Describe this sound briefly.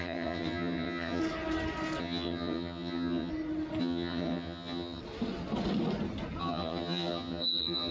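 Outdoor foot-volleyball game: players shout short calls, and the ball is kicked sharply a few times.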